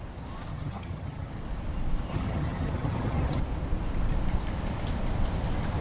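Wind buffeting the microphone: a rumbling rush that rises and falls unevenly, with a faint tick about a second in and another about three and a half seconds in.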